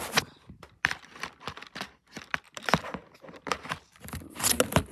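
Handling noise from an iPad being gripped and moved against a plastic RC car body, close to its microphone: a dense, irregular run of sharp crackles, scrapes and taps.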